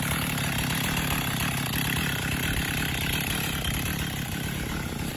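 Gas-powered chainsaw running steadily.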